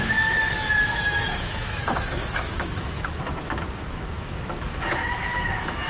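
A rooster crowing: one long drawn-out call of about two seconds, then a second call starting near the end, with a few light knocks in between.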